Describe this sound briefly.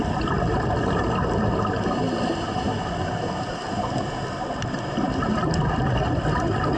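Scuba divers' regulator breathing and exhaled air bubbles, heard underwater through the camera housing.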